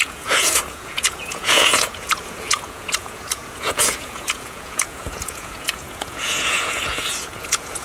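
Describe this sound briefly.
Close-up eating sounds of a person biting, sucking and chewing meat off a piece of steamed turtle held to the mouth: many sharp wet clicks and lip smacks, with several short slurps.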